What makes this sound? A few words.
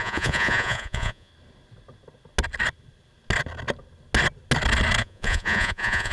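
microphone noise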